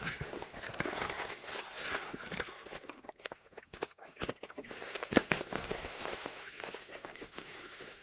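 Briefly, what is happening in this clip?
Bubble wrap and plastic packaging rustling and crinkling as it is handled and cut open with scissors, with scattered clicks and a couple of sharper snaps.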